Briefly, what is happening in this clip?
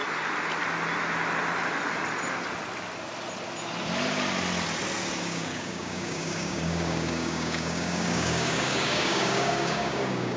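Road traffic: motor vehicle engines humming and tyre noise swelling and fading as several vehicles pass one after another.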